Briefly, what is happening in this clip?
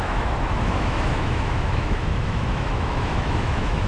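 A car driving along a city street: a steady low rumble of tyre and road noise, with wind buffeting the microphone.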